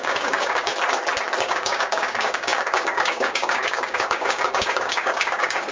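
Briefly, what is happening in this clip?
Crowd of people applauding: many hands clapping in a dense, steady patter.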